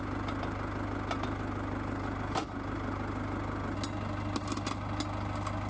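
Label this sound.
van engine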